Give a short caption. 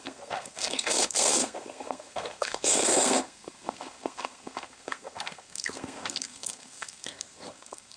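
Close-miked eating of spicy stir-fried instant noodles: about six loud slurps.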